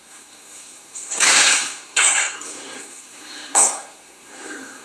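A lob wedge strikes a golf ball off a hitting mat with one sharp crack about one and a half seconds in, then two lighter knocks follow, about one and two seconds later.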